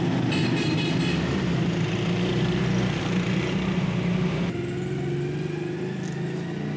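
An engine running steadily with a low, even drone. Its deepest rumble drops away abruptly about four and a half seconds in.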